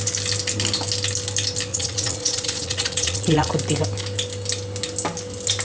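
Green chillies sizzling and crackling in hot oil in an aluminium kadai, starting suddenly as they hit the oil and continuing steadily.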